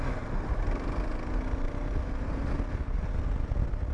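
Kawasaki KLR650 single-cylinder engine running steadily under way, its note drifting a little, over a low rumble.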